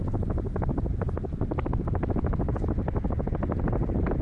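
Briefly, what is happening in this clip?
Wind buffeting the microphone of a camera riding on a moving bicycle, with a dense run of rapid, irregular clicks throughout.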